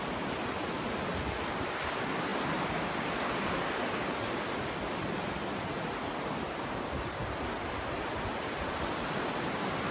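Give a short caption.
Surf washing steadily onto a sandy beach, small waves breaking and running up the shore.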